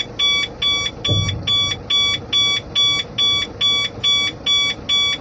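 A Howo dump truck's cab warning beeper sounds a steady run of short, high beeps, about two and a half a second, while the tipper body is lowered on PTO hydraulics. A low engine hum sits underneath.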